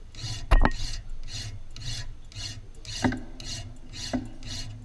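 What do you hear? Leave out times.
Hand file rasping over a shotgun action held in a vise, in runs of steady back-and-forth strokes with short pauses between them. A single sharp knock.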